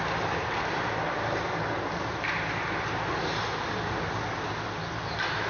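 Steady noise of an indoor ice rink during a youth ice hockey game: an even low machine hum, with a few faint clicks and scrapes of sticks and skates on the ice.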